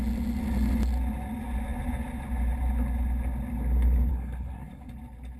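Yak-12M's nine-cylinder radial engine running at idle on the ground, then dying away near the end as it is shut down and the propeller slows to a stop.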